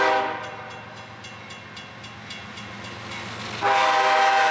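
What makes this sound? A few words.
train horn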